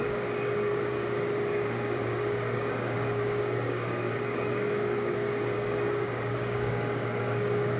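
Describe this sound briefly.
Commercial upright vacuum cleaner running steadily while vacuuming carpet: a constant motor hum with a steady whine over the rush of suction.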